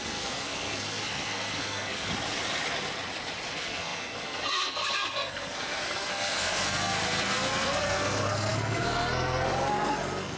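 A car horn gives three short honks about four and a half seconds in, over a running engine. Then a vintage car's engine revs and pulls away, rising in pitch and getting louder for a few seconds before easing off.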